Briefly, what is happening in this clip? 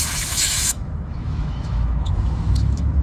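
Aerosol electrical contact cleaner sprayed onto a fog light wiring connector to clean it. It comes in six short hissing bursts.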